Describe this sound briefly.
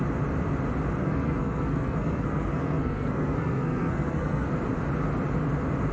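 Steady cabin noise of a jet airliner in flight, the hum of its turbofan engines and the rush of air past the fuselage as heard from inside the cabin.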